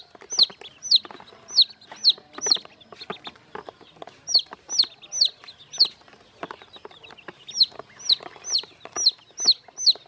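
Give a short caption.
Chicks and ducklings peeping.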